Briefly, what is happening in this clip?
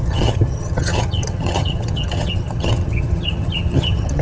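Crisp crunching bites and chewing of sea salt potato chips.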